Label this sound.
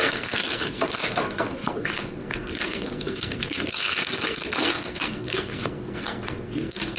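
foil wrapper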